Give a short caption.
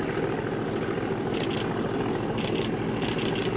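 British Rail Class 37 diesel-electric locomotive, its English Electric V12 engine working hard under power, getting steadily louder as it approaches, with a faint high whistle above the engine note. A few short bursts of rapid clicking come late on.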